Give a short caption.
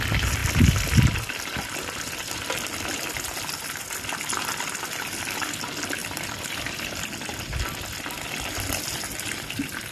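Chicken pieces deep-frying in hot oil in a wok, a steady sizzling hiss. A few low knocks and scrapes come from the metal spatula in the wok as pieces are lifted out. The chicken is being fried only half-cooked, not crisp.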